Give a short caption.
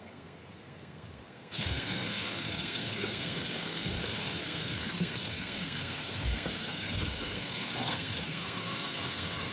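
Running water.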